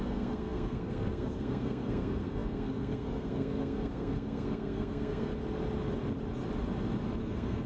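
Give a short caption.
A car's engine and tyre noise heard from inside the cabin while driving along at a steady pace.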